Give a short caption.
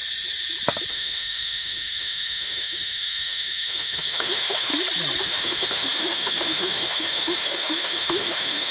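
Steady, high-pitched chorus of forest insects.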